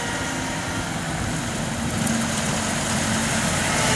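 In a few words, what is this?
telehandler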